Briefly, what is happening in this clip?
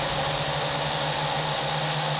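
Latrax Alias quadcopter's motors and propellers whining steadily in flight, recorded up close by the action camera mounted on the drone.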